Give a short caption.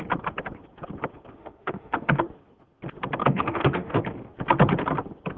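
Typing on a computer keyboard.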